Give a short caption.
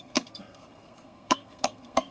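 A climber's hammer striking a steel piton in a granite crack.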